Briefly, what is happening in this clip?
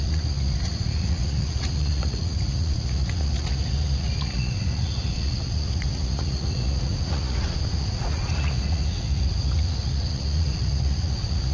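Steady high-pitched drone of insects over a low rumble.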